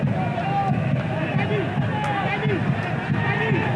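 Football stadium crowd: many overlapping voices shouting and chanting, over a deep drum beating about two to three times a second.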